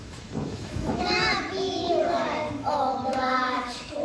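A group of young children singing together in unison, starting about a second in, with some notes held steady.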